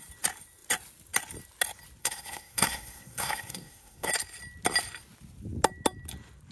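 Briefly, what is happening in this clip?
Metal blade of a hand hoe chopping repeatedly into stony soil and loose rock.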